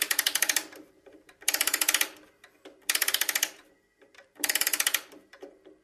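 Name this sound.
mechanical rattle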